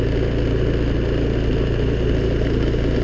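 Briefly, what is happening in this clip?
Honda scooter engine running steadily while riding, a constant low drone.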